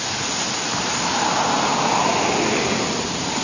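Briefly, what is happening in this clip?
Steady outdoor hiss with a car on the road.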